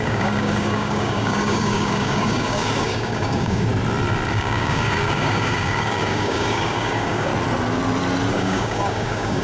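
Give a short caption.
Small youth dirt bikes running around a dirt flat track, their engines buzzing continuously as they come and go.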